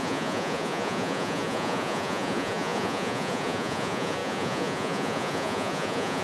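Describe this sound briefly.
Fast river rapids rushing steadily over rocks, a continuous even roar of whitewater.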